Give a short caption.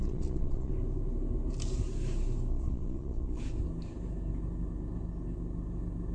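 Fanotech rear-loader garbage truck's diesel engine idling with a steady low drone.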